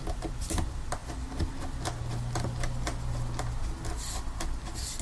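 Light, irregular clicks and taps of hands handling small parts at a laptop's display frame, as screws are set back into the LCD panel's mounts.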